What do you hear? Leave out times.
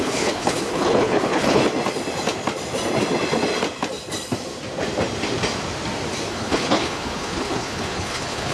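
JNR 485 series electric multiple unit pulling away from a station and passing close by, its wheels clacking over the rail joints.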